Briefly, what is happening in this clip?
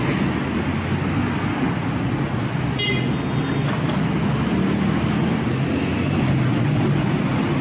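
Street traffic.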